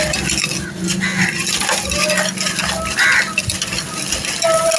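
A dry red sand-cement chunk crumbled between the hands, its grit trickling and crunching into a clay pot, with many small sharp clicks of falling crumbs and pebbles.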